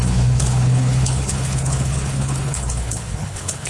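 Computer keyboard keys clicking in an irregular run of keystrokes as text is typed, over a steady low hum that fades near the end.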